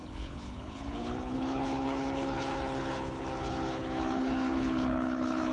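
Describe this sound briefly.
Radio-controlled Seagull Extra 300 model aerobatic plane flying, its engine and propeller changing pitch, falling away and climbing again as it throttles and passes through manoeuvres.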